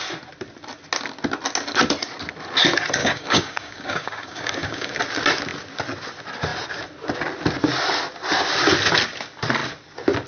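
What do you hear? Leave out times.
Packaging being handled during an unboxing: a cardboard box is opened and a camera housing is lifted out of its soft white wrapping, giving irregular rustling and crinkling with scattered clicks and taps.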